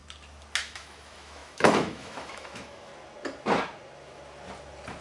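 Wire strippers stripping the insulation off the ends of electrical wires for a pigtail splice: four sharp snapping clacks, the loudest about two seconds in.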